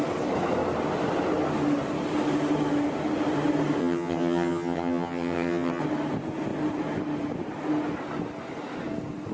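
Seibu Railway commuter train running past close by, a steady rush of wheel and rail noise with a low hum, easing off a little near the end as it moves away.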